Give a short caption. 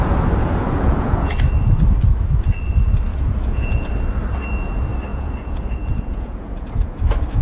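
Wind buffeting the microphone and tyre rumble from riding a bicycle.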